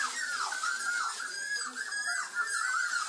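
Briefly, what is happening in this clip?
A litter of 43-day-old Border Collie puppies whining and yelping together.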